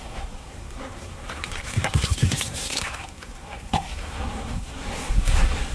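Hands scraping and scooping loose, dry soil, with small gritty clicks and a louder patch of scraping about two seconds in. Near the end a bare foot treads the dirt with dull thuds. A fly buzzes at times.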